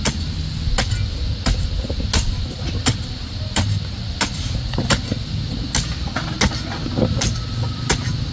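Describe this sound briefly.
Hand hoe chopping into dry, loose soil: a few scattered knocks early.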